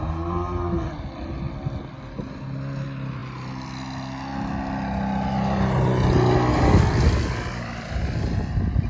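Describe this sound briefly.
Hangar 9 Carbon Cub FX-3 radio-controlled model airplane's motor and propeller running in flight.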